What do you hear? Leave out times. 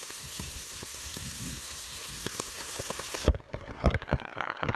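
Water of a small waterfall with low flow, spilling and splashing over a rock face right at the microphone: a steady, loud hiss. Late on, a run of loud knocks and crackles breaks in, and after it the splashing is much quieter.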